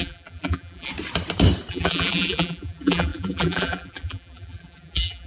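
Metal-on-metal clicking and scraping from an Amberola 30 phonograph mechanism as its carriage rod is worked out and the carriage slid free. The sharpest clicks come one and a half to two and a half seconds in, and a few light metallic rings sound near the end.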